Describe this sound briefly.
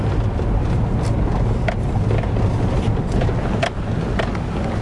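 Cabin noise of a four-wheel-drive vehicle heading down a steep dirt road: a steady low rumble of engine and tyres on the unpaved surface, with scattered light clicks and rattles.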